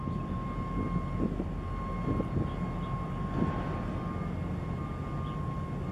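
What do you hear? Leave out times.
Steady low engine rumble with a constant high whine over it, from a large container ship and its escort tug under way close by.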